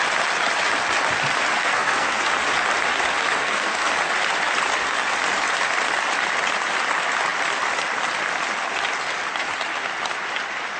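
A large audience applauding steadily in response to a speech, the clapping gradually fading toward the end.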